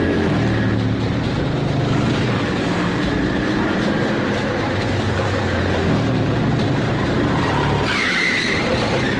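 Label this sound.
motorcycle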